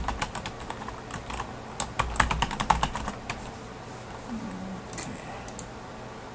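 Typing on a computer keyboard in two quick runs of keystrokes, a password entered and then typed again to confirm it. The first run is at the start and the second about two seconds in, lasting about a second and a half. A few fainter clicks follow about five seconds in.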